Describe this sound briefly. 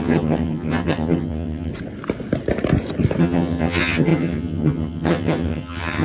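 Fireworks going off, a dense, irregular run of sharp pops and crackles.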